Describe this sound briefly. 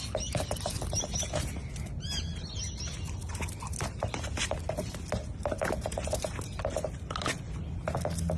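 A dachshund playing with a ball on concrete paving: rapid clicks and taps of its claws and the ball on the stone, coming in clusters. Birds chirp in the background.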